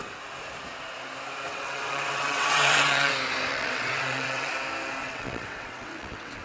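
A motorbike passing close by: its engine sound swells to a peak about two and a half seconds in, then fades as it pulls ahead.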